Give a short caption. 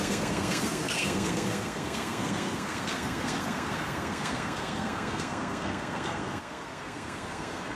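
Vienna U-Bahn metro trains running past on the open track, steel wheels on rails.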